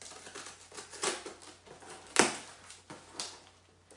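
Cardboard shipping box being opened by hand: scraping and tearing of the tape and cardboard flaps in several short bursts, the loudest a sharp rip about two and a half seconds in.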